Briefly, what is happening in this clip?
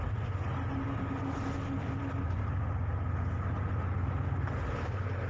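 Harbour launch's engine running steadily, heard from on board as a constant low drone with a faint steady whine above it.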